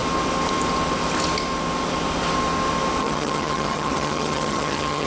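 Water sloshing and splashing in a hydrographic dip tank as gloved hands and a part move through it, over a steady machine noise with a thin, constant high tone.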